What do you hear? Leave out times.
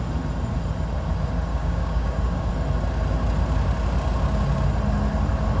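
CSX ET44AH diesel-electric locomotive, with its GE twelve-cylinder GEVO engine, approaching slowly at the head of a freight train. It makes a steady low rumble with a hum, growing louder as it draws near.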